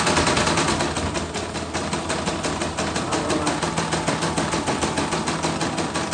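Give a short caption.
CNY portable computerized embroidery machine with its covers removed, running a stitch-out: the needle mechanism stitching at a rapid, even rhythm.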